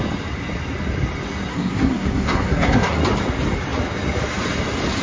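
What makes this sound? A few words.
freight train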